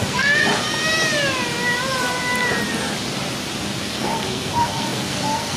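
Infant long-tailed macaque crying: one drawn-out call that slides down in pitch over about three seconds, then a few faint short coos near the end.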